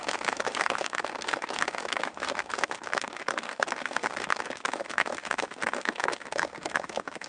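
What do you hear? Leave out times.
Crowd of spectators applauding close by.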